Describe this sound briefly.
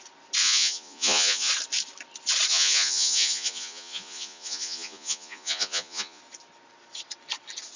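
Paper and plastic packaging handled and unwrapped by hand.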